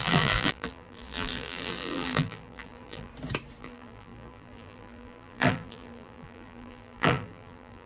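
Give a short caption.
Broad-bladed kitchen knife chopping zucchini and onion on a wooden cutting board: sharp knocks of the blade striking the board.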